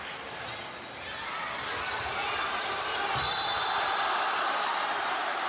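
Indoor basketball game: the ball thumps on the hardwood court amid spectators' and players' voices, which swell in the hall from about a second in. A brief high whistle sounds just past the middle.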